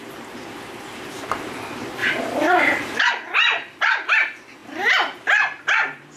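Yorkshire terrier puppy giving a run of seven sharp, high-pitched yapping barks, starting about three seconds in, with a softer grumbling call just before.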